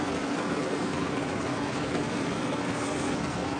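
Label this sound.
port machinery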